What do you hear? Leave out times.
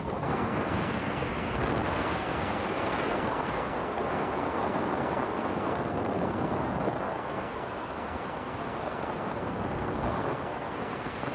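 Wind buffeting the microphone of a moving vehicle, with the rush of the ride underneath.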